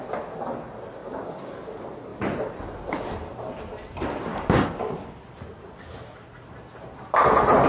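A bowling ball is thrown. About halfway through it lands on the lane with one sharp thud and rolls on quietly. Near the end it hits the pins with a sudden loud crash and clatter.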